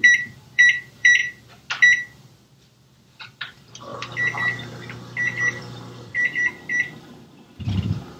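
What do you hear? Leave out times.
Microwave keypad beeping as its timer is set to 25 minutes.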